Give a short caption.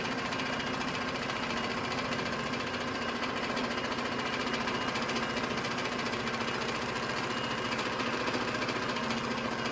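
Tiara sewing machine running at speed, stitching free-motion embroidery with a steady rapid needle chatter.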